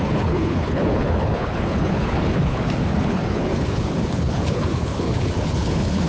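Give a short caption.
Heavy thunderstorm: steady rain falling on pavement.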